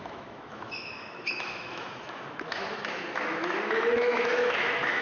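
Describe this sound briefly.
Table tennis rally.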